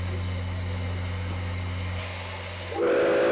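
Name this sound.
steam whistle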